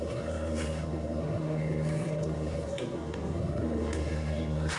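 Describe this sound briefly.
A steady low hum under faint clicks and taps from a plastic brake fluid bottle being handled over the master cylinder.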